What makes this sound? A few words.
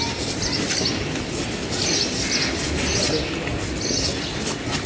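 fish scaling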